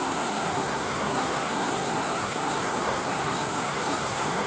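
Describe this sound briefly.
Steady, even rushing noise with no distinct events and no change in level.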